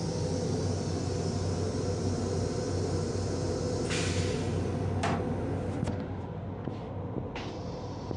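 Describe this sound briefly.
Steady hum of an M7 railcar's equipment and ventilation in its restroom.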